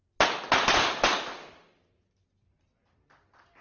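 A ragged volley of .22 sport-pistol shots from several shooters firing almost together: about five sharp cracks within a second, each ringing off the indoor range and dying away over the next second.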